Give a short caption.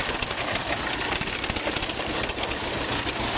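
John Deere tractor engine running steadily while it pulls a corn binder, with the binder's chains and gears clattering as it cuts corn stalks and ties them into bundles.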